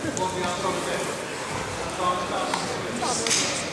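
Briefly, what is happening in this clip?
Indistinct talk from people around a sports hall, no single clear speaker.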